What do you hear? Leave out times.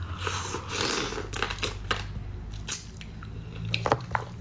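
Close-up eating sounds of crab: chewing, sucking and crunching on shell-on crab pieces, with crackles and sharp clicks as the shell is bitten and pulled apart, coming in a few bursts separated by quieter chewing.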